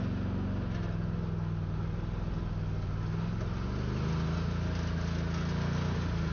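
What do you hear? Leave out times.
Can-Am Maverick side-by-side's 1000cc Rotax V-twin engine under way, revving up and easing off again and again.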